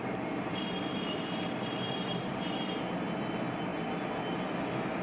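Steady background noise: a low hum under a constant rush, with faint high whining tones that come and go over the first few seconds.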